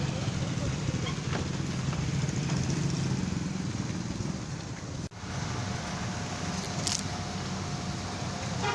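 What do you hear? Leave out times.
Street traffic noise: a steady rumble of passing motor vehicles.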